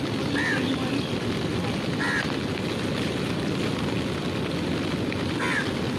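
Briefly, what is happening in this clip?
Steady low rumble of wind and water, with about six short bird calls scattered through it and a few sharp clicks.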